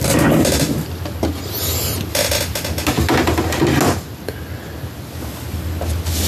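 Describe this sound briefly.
Clicks and knocks of hard 3D-printed diorama pieces being handled and set down on a table.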